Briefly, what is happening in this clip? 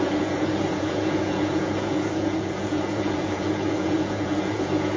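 Small Chinese benchtop metal lathe running at its slowest speed while a heavy parting-off blade cuts through a large home-cast aluminium round: a steady motor and gear hum under the continuous noise of the cut.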